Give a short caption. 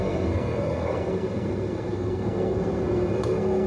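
A steady low mechanical hum, like a motor or fan running.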